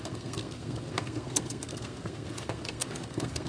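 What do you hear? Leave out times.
Typing on a laptop keyboard: quick, irregular key clicks in continuous runs, over a steady low background hum.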